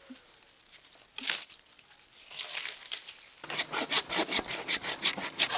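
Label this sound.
hand saw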